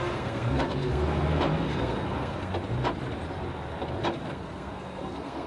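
Old Land Rover Series four-wheel drive running along a dirt road toward the listener, a steady low engine and road rumble with several sharp knocks from the vehicle, fading a little toward the end.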